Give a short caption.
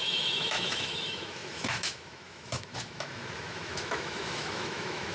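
Plastic parts of an Epson L130 inkjet printer clicking, knocking and rattling as it is taken apart by hand, with now and then a short high squeak, over steady background noise.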